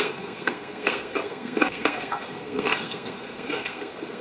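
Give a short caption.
A person chewing food close to the microphone.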